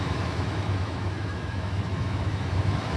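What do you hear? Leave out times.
Old plow truck's engine idling steadily.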